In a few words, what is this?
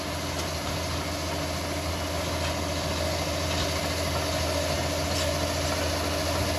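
bulldozer engine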